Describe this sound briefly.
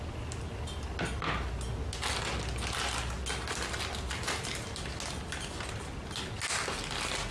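Small sewing-machine motor parts being handled by hand: scattered clicks and rustling.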